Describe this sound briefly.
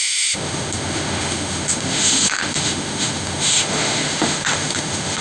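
A few sharp little clicks and taps of small metal parts being handled and set down: a brake master cylinder piston and its seal, worked with a pick.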